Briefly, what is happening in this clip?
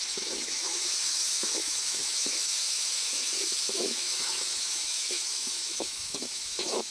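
Halved shallots frying in hot oil in a pan, sizzling steadily, with a spoon stirring and scraping now and then.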